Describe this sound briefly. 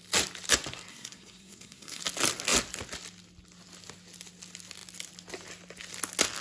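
White plastic bubble mailer being torn open and handled: crinkling plastic and tearing.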